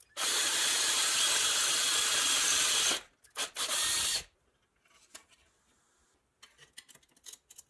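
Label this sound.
screwdriver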